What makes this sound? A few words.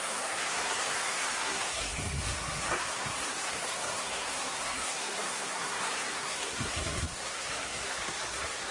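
stream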